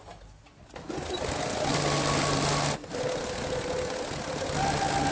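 Brother CS6000i computerized sewing machine, fitted with a walking foot, starting a line of stitching a second or so in. It runs loudest for about a second, stops briefly, then runs on steadily at a lower pitch, as it locks the start of the seam with backstitching and sews forward.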